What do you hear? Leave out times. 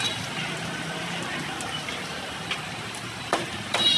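A heavy cleaver chopping roast pork on a thick wooden chopping block.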